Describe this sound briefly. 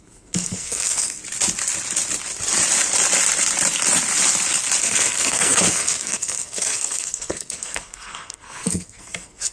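A paper magazine being unwrapped and handled.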